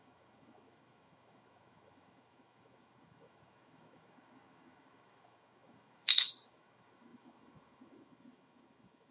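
Wheat beer trickling faintly from a swing-top glass bottle into a foamy glass, with one sharp, bright clink of glass about six seconds in.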